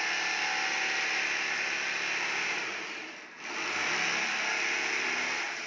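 Corded electric jigsaw cutting through a wood panel, its motor and blade running steadily. It drops out briefly about halfway through, starts again, and winds down near the end.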